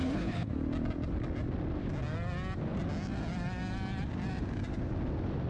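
Motocross dirt bike engine under hard acceleration, the revs climbing and breaking off three times, with wind rushing over the helmet-mounted microphone.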